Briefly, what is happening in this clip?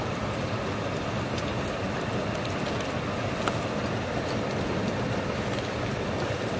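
Pork belly sizzling on a gas-stove griddle, with scattered small crackling pops, over a steady low rumble of wind and sea waves.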